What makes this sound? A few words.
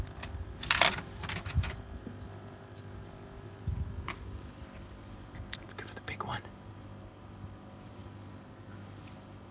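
vending machine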